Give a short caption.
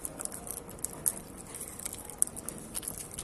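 A pinscher puppy licking and chewing a peeled banana, making a quick, irregular run of small wet smacking and clicking mouth sounds.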